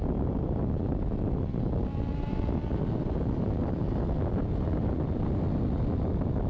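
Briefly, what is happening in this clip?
BMW S1000RR inline-four sportbike running at highway speed under steady throttle, its engine drone mixed with wind rush on the rider's microphone.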